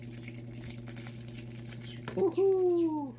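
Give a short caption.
Plastic wrapper of a Kinder chocolate packet crinkling as it is torn open and squeezed by hand, over a steady low hum.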